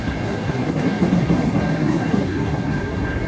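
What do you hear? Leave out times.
Freight cars of a long mixed train (tank cars, boxcars and covered hoppers) rolling past close by.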